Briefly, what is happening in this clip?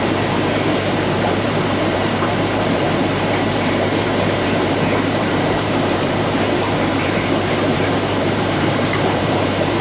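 Steady hum of an aquarium air pump, with an even hiss of air bubbling through an air-driven moving bed filter in the tank.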